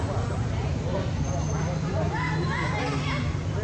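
Indistinct voices, with a run of high, arching calls about two to three seconds in.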